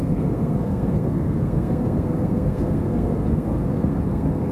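Steady cabin noise of an Airbus A320 in its climb after takeoff: engine and airflow noise through the fuselage, a deep even rumble with a faint steady hum.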